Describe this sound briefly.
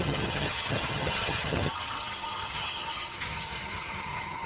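Circular saw cutting through the ends of a rack of wooden sticks.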